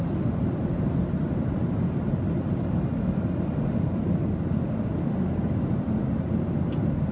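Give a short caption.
Steady low rumble of a jet airliner's engines and airflow in cruise, heard from inside the passenger cabin.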